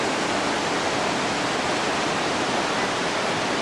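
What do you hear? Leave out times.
The Yellowstone River's waterfall and whitewater make a steady, loud rushing roar of falling and churning water.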